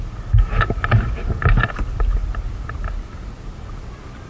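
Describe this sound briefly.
Kayak paddles dipping and splashing in calm water beside a plastic sit-on-top kayak, with scattered small clicks and knocks over a low steady rumble.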